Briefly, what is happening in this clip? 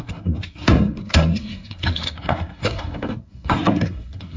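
Tongue-and-groove pliers and hands clinking and knocking on brass compression nuts as braided stainless-steel supply hoses are unscrewed from the sink's shut-off valves. Irregular clicks and scrapes of metal and hose handling.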